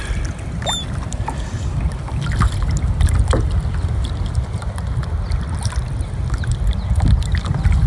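Kayak paddles dipping and splashing in shallow water, with scattered small splashes over a steady low rumble.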